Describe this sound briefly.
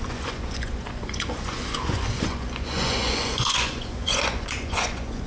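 Scattered sharp clicks and crunching, chewing sounds.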